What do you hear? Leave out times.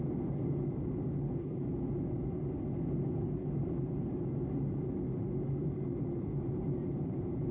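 Steady cabin drone inside a jet airliner during descent: engine and airflow noise, heavy and low, with a faint steady high tone.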